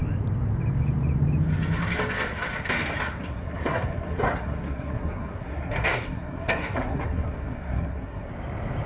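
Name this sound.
truck engine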